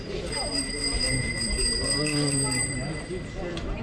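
People's voices talking, with a steady high ringing tone that starts about half a second in and stops near the end.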